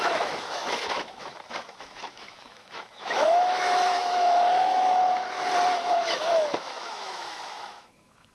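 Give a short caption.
Traxxas brushless electric RC truck driven hard on loose desert dirt: a high motor whine that holds steady through full-throttle runs and drops away and comes back between them, over the hiss of tires throwing dirt.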